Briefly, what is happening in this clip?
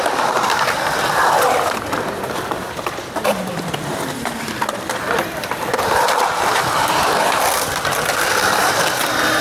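Skateboard wheels rolling and carving on a concrete bowl, with sharp clacks of the board and trucks hitting concrete scattered throughout. Voices shout and talk around the bowl.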